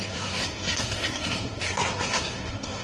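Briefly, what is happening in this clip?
Badminton doubles rally.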